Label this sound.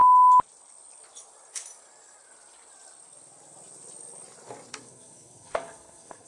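walnut huller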